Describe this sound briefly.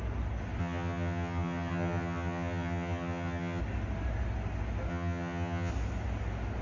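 Steady low rumble of diesel trains idling at a station platform.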